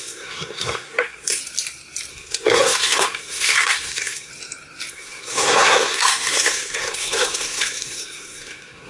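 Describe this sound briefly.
Dry, brittle crumbled soap pieces dusted with starch, crunched and crackled as fingers crush and rake through the pile. It comes in irregular crinkly bursts with short pauses.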